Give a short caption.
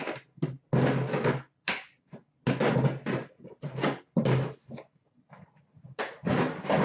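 Hockey-card boxes, tins and packaging being handled: a string of irregular thunks, taps and rustles.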